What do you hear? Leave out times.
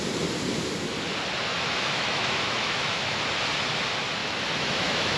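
Athabasca Falls, a powerful river waterfall, giving a steady heavy rush of falling water.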